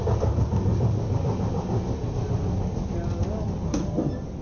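Running noise of a moving passenger train heard from inside the coach: a loud, steady rumble of wheels on rails, with a sharp click about four seconds in.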